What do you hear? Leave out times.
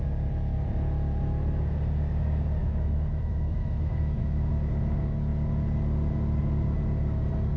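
Kawasaki Teryx 800 side-by-side's engine running steadily while it pushes snow with its front plow, the engine note rising and falling a little as it works.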